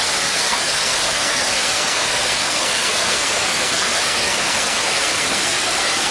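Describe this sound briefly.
Hail pelting down hard: a loud, dense, steady hiss of hailstones striking.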